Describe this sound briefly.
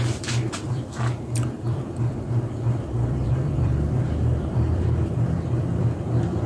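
1987 Alaska 42-inch ceiling fan running.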